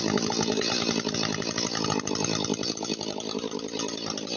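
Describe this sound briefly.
Two-stroke chainsaw running at full throttle while cutting trees.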